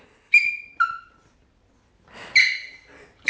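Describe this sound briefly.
Small terrier giving short, high-pitched yelps, five in all.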